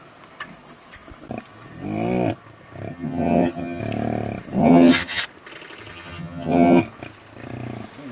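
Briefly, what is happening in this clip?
Lions growling and snarling while feeding on a kill, typical of lions warning each other off a carcass.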